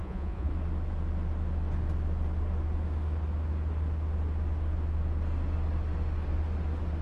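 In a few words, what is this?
monorail train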